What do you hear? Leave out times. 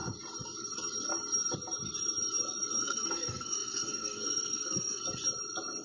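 Kitchen tap running steadily into a stainless-steel sink while a Sukenari HAP40 knife is stroked back and forth across a wet vitrified CBN waterstone.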